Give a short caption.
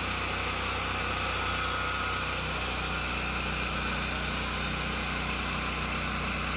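Small gasoline engine of a portable band sawmill running steadily at speed while sawing.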